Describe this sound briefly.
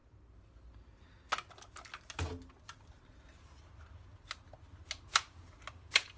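Kiekert electric door lock from a GM Vectra being worked by hand.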